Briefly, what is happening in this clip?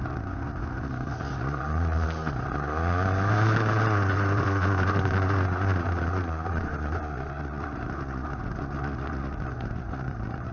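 TM Racing enduro motorcycle engine running under the rider, revving up and down over rough dirt track.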